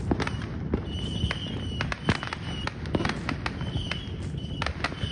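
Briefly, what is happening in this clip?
Fireworks and firecrackers going off continuously: many sharp bangs and crackles, one after another, over a steady low rumble.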